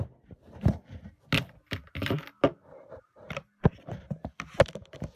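Irregular clicks, knocks and rustles of objects being handled right against a phone's microphone.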